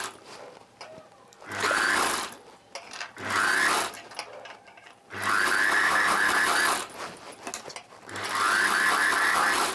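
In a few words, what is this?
sewing machine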